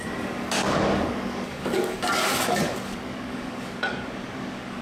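Hand screen printing: a sharp clatter of the hinged aluminium screen frame and clamps about a second in, then a squeegee scraping across the inked mesh for about a second, then two light clicks.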